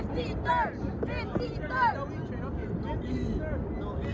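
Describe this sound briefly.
1932 R1 subway car running through a tunnel: a steady, loud rumble of steel wheels on rail and traction motors.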